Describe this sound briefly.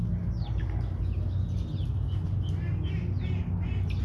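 Caged young common mynas calling.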